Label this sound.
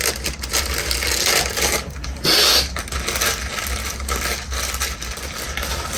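plastic rustling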